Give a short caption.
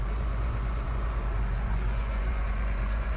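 1994 Case IH 7220 Magnum tractor's six-cylinder diesel engine running steadily under the cab floor while the power-shift tractor is worked through its gears.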